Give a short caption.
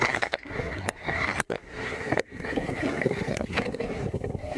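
Water rushing, splashing and slapping over the deck of a sea kayak in rough seas, mixed with wind buffeting the microphone, with frequent sharp knocks and crackles as spray and waves hit.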